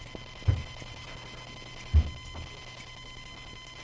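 Low electrical hum with a thin steady whine, broken by two dull thumps: one just before a second in and a louder one a little after two seconds.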